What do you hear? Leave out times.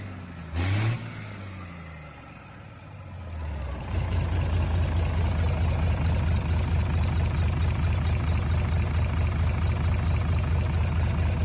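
Hino K13D inline-six diesel engine idling steadily.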